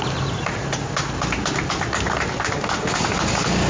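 Scattered applause from a small group: distinct, irregular hand claps that start just after the speech ends and die out shortly before the end.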